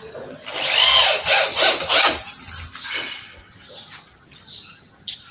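Handheld electric drill fastening a steel hinge to the edge of a wooden door, run in three short trigger bursts, its motor whine rising and falling each time.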